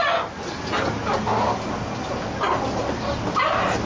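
Caged country chickens (nati koli) squawking and clucking in about half a dozen short calls, the loudest just after the start and near the end.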